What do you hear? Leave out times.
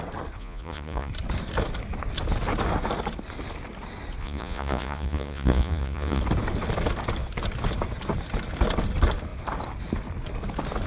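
Mountain bike riding down a rough downhill trail: a continuous clatter of tyres over dirt and rocks and the bike rattling, full of sharp knocks, over a deep rumble.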